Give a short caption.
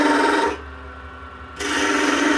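A wood lathe runs steadily, at about 1400 RPM, while a parting tool is pushed into the spinning wooden spindle in eight short bursts, mostly in pairs.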